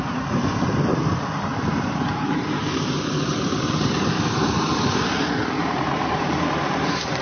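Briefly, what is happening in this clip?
Tractor engine running steadily under load while its rear-mounted mulcher chops and shreds dry sugarcane trash, a dense crunching rattle over the engine note.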